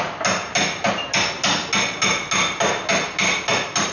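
Hammer striking metal in a steady rhythm, about three to four blows a second, each blow with a short metallic ring: body-shop panel work on sheet metal.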